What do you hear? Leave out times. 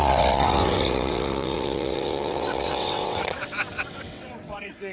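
Small turbocharged go-kart engine revving hard and pulling away, its note rising and dipping through gear changes as the kart runs along the road.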